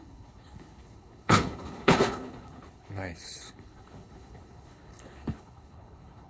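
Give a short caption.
Handling sounds around a van.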